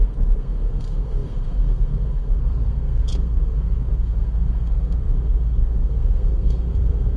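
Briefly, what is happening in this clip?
Steady low rumble inside the cabin of a Kia Optima SW with a 1.7 CRDi four-cylinder turbodiesel, driving at a steady pace: engine and tyre noise, with a few faint ticks.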